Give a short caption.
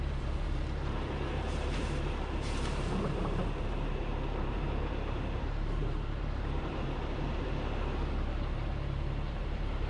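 Heavy tow truck's diesel engine running steadily at low revs while the truck reverses slowly, heard from inside the cab.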